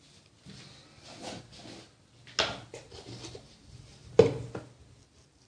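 Two sharp knocks about two seconds apart, the second louder, amid light handling noise as things are moved about on a tabletop.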